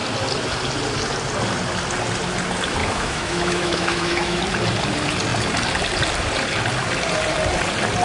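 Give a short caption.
Water splashing steadily from a tiered garden fountain.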